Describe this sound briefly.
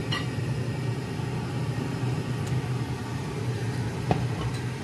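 A steady low mechanical hum, with a few faint clicks as a pan of curry is tipped and emptied into a glass dish.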